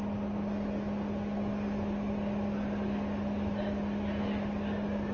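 Steady low mechanical hum in a small room, holding one constant pitch, with faint soft sounds near the middle.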